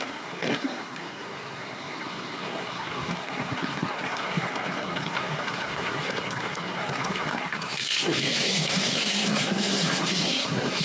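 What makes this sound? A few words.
water hose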